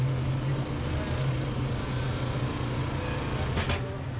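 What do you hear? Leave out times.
Ride vehicle of an amusement-park car ride rolling slowly along its track, a steady low hum and rumble coming through the car body.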